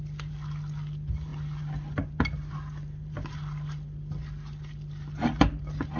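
Gloved hands mixing a wet batter of chopped dandelion greens, tomato and onion in a bowl: soft squishing and rustling with a few short clicks, over a steady low hum.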